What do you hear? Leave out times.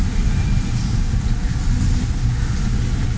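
Steady low rumble of background noise in a large, nearly empty airport terminal hall.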